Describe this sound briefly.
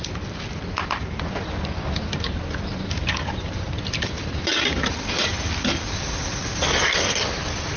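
Stirring and mixing.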